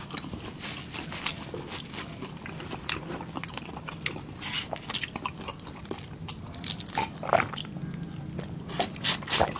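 Close-miked eating sounds: chewing and crunching of shrimp and crab, with crackling of shrimp shells being peeled. Scattered clicks throughout, coming thicker near the end.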